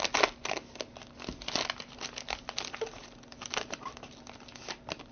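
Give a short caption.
Foil wrapper of a trading-card pack crinkling and tearing as it is opened and the cards are pulled out, a rapid run of crackles.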